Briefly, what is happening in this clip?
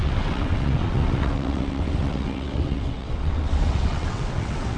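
Wind buffeting the microphone of a camera on a moving bicycle, a steady low rumble.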